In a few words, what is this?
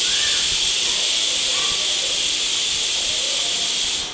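hiss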